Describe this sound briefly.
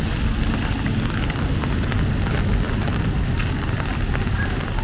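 Rain on a street: a steady hiss with scattered light ticks.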